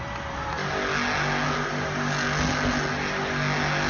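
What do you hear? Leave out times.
Monster truck's supercharged V8 revving hard.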